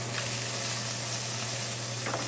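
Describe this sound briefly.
Salmon fillet frying in butter in a nonstick pan on a gas burner: a steady sizzle with small crackles and pops, swelling louder now and then. A steady low hum runs underneath.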